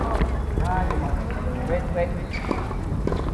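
Voices of tennis players talking on the court, with a few sharp knocks near the start and one about three seconds in.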